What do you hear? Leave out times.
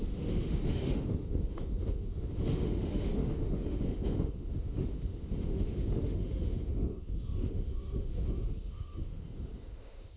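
Wind buffeting the microphone of a bike-mounted camera, mixed with the rumble of BMX tyres rolling over the paved and dirt track.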